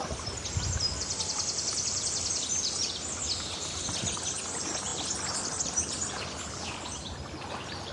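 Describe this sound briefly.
Outdoor ambience.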